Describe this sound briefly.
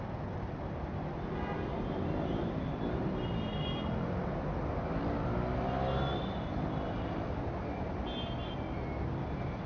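Dense city road traffic heard from a moving bike: a steady rumble of engines and tyres.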